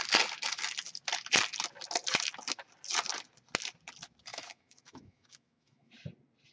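Foil wrapper of a hockey card pack crinkling and tearing as it is opened, in a dense crackle for about five seconds. Then fainter, scattered clicks as the cards are handled.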